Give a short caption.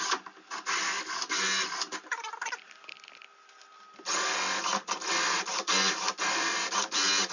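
DeWalt cordless drill driving a 25 mm hole saw into the edge of a wooden door, cutting the latch hole.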